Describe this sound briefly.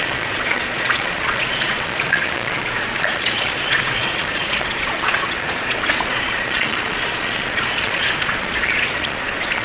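White-tailed deer wading in a shallow creek: faint, scattered small splashes and trickles from its steps in the water over steady background noise.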